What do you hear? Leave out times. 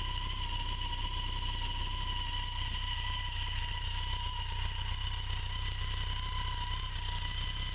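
BMW K100 motorcycle's inline-four engine idling just after starting: a steady low rumble with a steady high whine on top.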